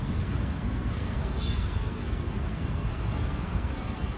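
Steady low rumble of city traffic, mixed with wind buffeting the phone's microphone.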